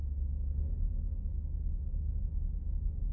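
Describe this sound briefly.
Steady low rumble of a river vehicle ferry's engine, heard from its deck.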